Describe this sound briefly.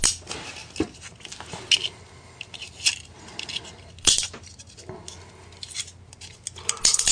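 Small flush cutters snipping 3D-printed plastic support material off a printed figure.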